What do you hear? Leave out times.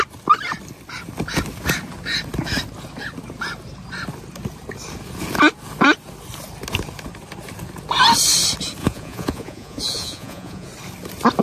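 Ducks quacking.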